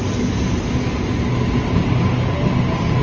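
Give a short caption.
Sydney Trains double-deck electric train approaching and running in along the platform.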